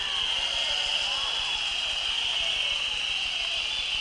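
A rally crowd blowing many whistles together, one steady high-pitched sound, with faint crowd voices underneath.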